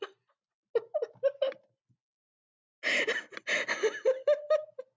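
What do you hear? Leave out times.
A woman in an uncontrollable fit of laughter: breathy exhaled bursts broken by short pitched "ha" pulses, coming in three bouts with silent catches of breath between them.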